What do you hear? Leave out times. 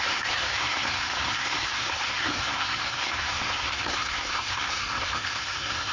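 Turkey pieces deep frying in a cast-iron skillet of hot oil: a steady hiss and crackle of bubbling oil.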